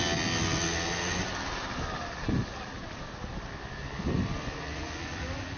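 Traffic noise on a wet city street, with a passing motor scooter's engine fading away early on. Two brief low thumps come a couple of seconds apart midway.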